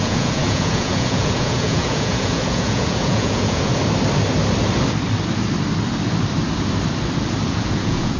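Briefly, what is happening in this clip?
Steady rushing noise of a propeller spun by a 400 kW electric motor on a ground test rig.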